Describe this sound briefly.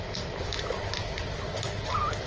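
Guinea pigs chewing corn husk: faint, scattered crisp crunching clicks.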